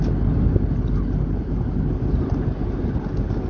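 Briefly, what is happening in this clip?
Steady low rumble of a large ship's engines running close by, with wind on the microphone.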